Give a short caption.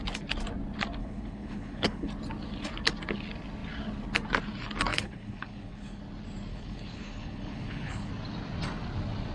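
Adhesive vinyl advertising sticker being peeled by hand off a car's painted body, with scattered crackles and clicks, over a steady low vehicle rumble.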